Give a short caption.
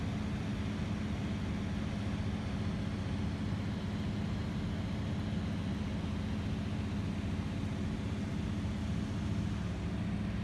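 Light seaplane's piston engine and propeller running steadily in cruise flight, heard from inside the cabin as a loud, even low drone.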